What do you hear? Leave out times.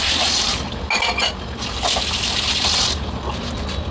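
Stainless-steel dishes and utensils clinking and knocking together in a full sink while being washed by hand, with tap water running and a soapy scrubber rubbing.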